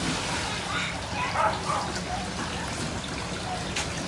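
Water from a hose-fed sprayer arch on an inflatable play pool spraying and falling back as a steady hiss of drops, with faint voices in the background.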